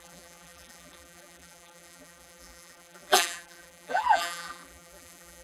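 A person close to the microphone coughs once, about three seconds in, then makes a short voiced sound that rises and falls in pitch.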